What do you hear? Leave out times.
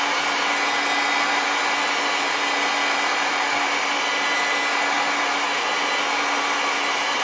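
Small handheld electric dryer blowing steadily, with a constant motor whine, as it dries wet watercolour paint on paper.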